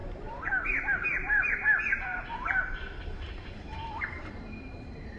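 An animal calling: a quick run of about eight arched, chirping call notes, about four a second, with one more rising note a little later.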